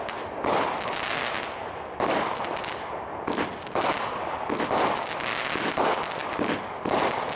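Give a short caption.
A 200 g, 25-shot consumer firework cake firing.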